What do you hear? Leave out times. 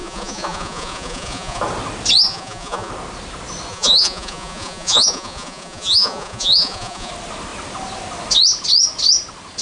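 Male purple sunbird calling: a long series of short, sharp, high chip notes, each dropping quickly in pitch, often in pairs.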